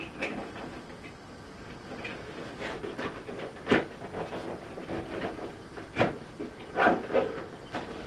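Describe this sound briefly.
Handling noise of a tripod being packed into its fabric carry bag: irregular rustling, clicks and knocks.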